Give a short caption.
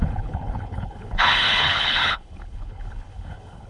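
A scuba diver breathing through a regulator underwater: stretches of low, bubbling rumble from exhaled air alternate with short, loud hisses, five of them.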